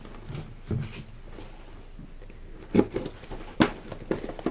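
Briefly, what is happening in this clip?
Cardboard box of a heat embossing stamp kit being handled and opened by hand.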